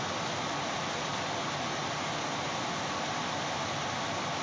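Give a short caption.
TEPO-AUTO TP-1201-1 tunnel car wash machine running: a loud, steady rush of water spray and spinning brushes, with a constant machine whine over it.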